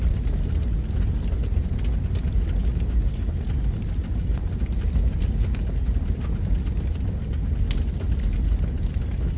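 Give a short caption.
Fire burning in a fireplace: a steady low rumble with a few sharp crackles now and then.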